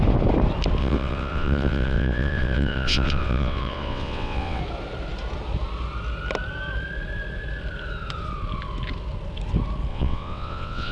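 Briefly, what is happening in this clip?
A siren wailing.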